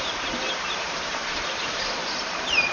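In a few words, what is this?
bird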